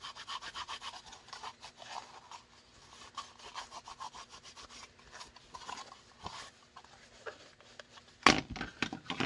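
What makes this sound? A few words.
cloth wiping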